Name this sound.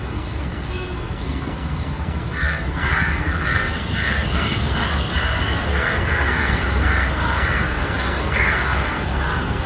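crow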